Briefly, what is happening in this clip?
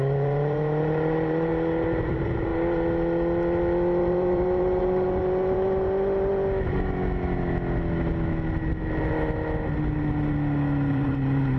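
Suzuki GSX-R1000 K6's inline-four engine at racing pace, its pitch climbing through each gear and dropping back at the upshifts.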